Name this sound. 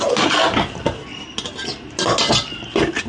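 stirring spoon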